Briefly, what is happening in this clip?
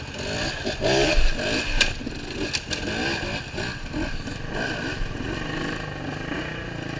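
Beta 250 RR dirt bike engine revving up and down over the rocky trail.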